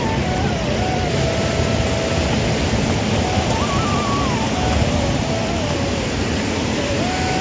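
Mountain river rapids rushing, a steady dense roar of whitewater. A thin, wandering single-note tune drifts faintly above it, stepping and sliding in pitch.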